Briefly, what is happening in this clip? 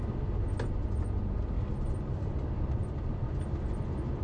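Articulated HGV's diesel engine and road noise while driving: a deep, steady rumble that swells and eases several times, with a few faint clicks.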